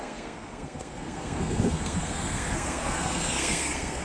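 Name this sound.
wind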